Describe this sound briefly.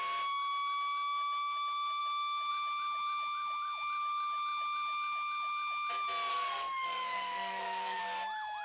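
Fire engine siren sounding a long, steady high tone that sags and recovers.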